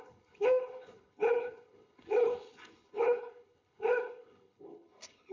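A dog barking repeatedly in a steady rhythm, about eight barks a little less than a second apart.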